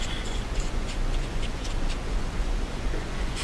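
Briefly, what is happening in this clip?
Scratchy rubbing and snuffling as a tiny kitten's nose, whiskers and fur brush right against the microphone.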